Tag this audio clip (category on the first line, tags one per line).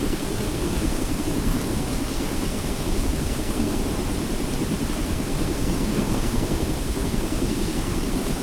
Soundscapes > Nature
weather-data
nature
Dendrophone
field-recording
natural-soundscape
modified-soundscape
phenological-recording
soundscape
sound-installation
alice-holt-forest
data-to-sound
artistic-intervention
raspberry-pi